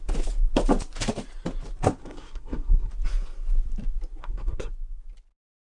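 A vinyl record being handled, drawn from its sleeve and set down on a Crosley suitcase turntable: a run of rustles, clicks and light knocks over a low hum. It all stops abruptly about five seconds in.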